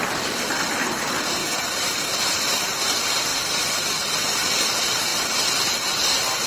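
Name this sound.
firework fountain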